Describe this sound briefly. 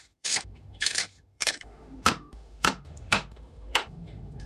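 Close-up food-preparation sounds.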